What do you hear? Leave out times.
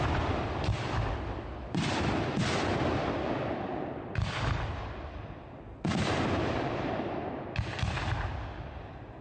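Aerial fireworks bursting one after another.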